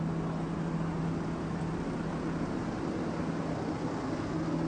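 Urban street ambience: a steady wash of traffic noise with a steady low hum that drops out for about a second midway.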